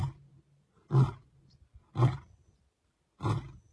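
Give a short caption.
Male lion roaring in a full bout: about five long, deep roars, each rising and falling in pitch.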